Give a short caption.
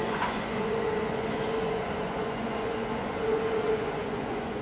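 London Overground Class 378 electric train moving through the station.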